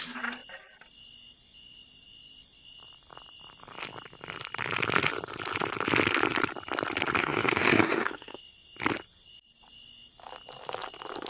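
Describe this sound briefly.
Dry firewood and twigs being handled and broken to rebuild a campfire.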